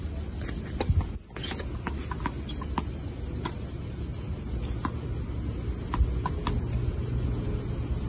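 Steady, high insect drone, with a low rumble underneath and scattered faint clicks. The sound briefly cuts out about a second in, and a short low thump comes about five and a half seconds in.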